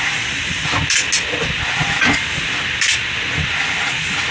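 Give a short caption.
A few light, sharp clicks and taps, some coming in quick pairs, from hands and parts being handled in an engine bay, over a faint steady hiss.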